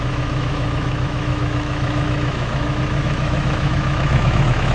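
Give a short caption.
Diesel tractor engine running steadily under varying load.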